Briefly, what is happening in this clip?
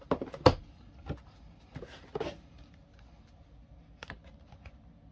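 Plastic shrink-wrap being torn and crinkled off a cardboard trading-card box, mixed with the box being handled and opened.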